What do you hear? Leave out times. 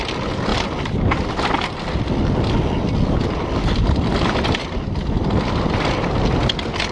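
Giant Reign X full-suspension mountain bike running fast down a dirt trail: wind on the camera microphone and tyres rumbling over dirt, with the bike rattling and clattering over bumps.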